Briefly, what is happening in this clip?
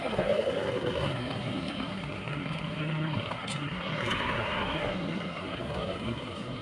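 Road traffic: the steady rumble of vehicles running and passing.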